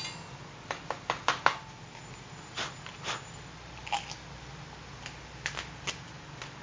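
Scattered short clicks and clinks of a hand tap, its T-handle and a steel bracket being handled on a workbench, several in quick succession early on and a few more later, over a steady low hum.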